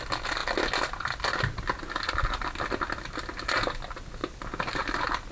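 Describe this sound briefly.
Thin plastic wrap crinkling and tearing as it is pulled off a new 6x6 speed cube, with a few louder crackles among the steady rustle.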